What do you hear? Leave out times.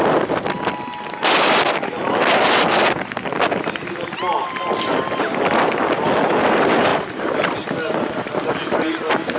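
Wind buffeting the camera microphone in uneven gusts, with indistinct voices in the background.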